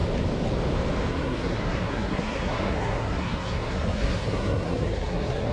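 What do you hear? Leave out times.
Wind buffeting the microphone over the steady wash of surf on the shore.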